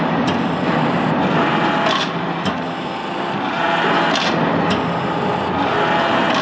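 Anyang 25-ton blacksmith hydraulic press working a red-hot steel bar: a steady, loud mechanical whir from its hydraulic power unit, broken by several sharp clicks spaced irregularly, every second or two.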